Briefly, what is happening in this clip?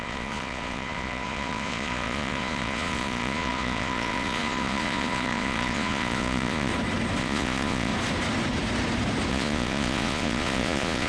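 Mixed freight train of flat, tank and open wagons rolling past behind an electric locomotive.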